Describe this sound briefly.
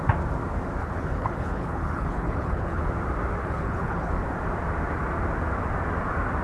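Boeing 767-300 airliner's twin jet engines during the landing.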